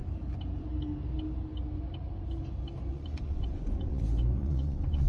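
Car cabin rumble of engine and road noise, growing louder near the end, with a light regular ticking about two or three times a second.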